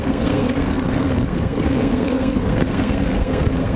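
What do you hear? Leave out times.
Mountain bike ridden along the race course: a steady rush of wind on the microphone mixed with tyre and trail noise.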